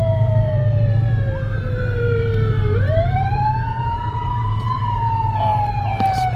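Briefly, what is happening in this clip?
Several vintage police car sirens sounding together. Wailing sirens wind up, peak and slowly glide down, while fast yelping sirens run in bursts between them, over a steady low rumble.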